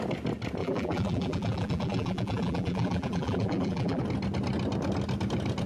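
Fishing boat engine running steadily with a rapid, even beat.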